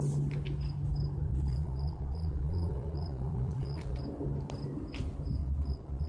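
An insect chirping: short, high, evenly repeated chirps about two to three times a second. Underneath are a low steady hum and a low rumble, with a few faint knocks about four and a half seconds in.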